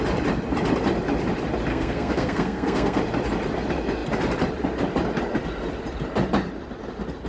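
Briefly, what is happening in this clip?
R46 subway train pulling out of the station and accelerating away.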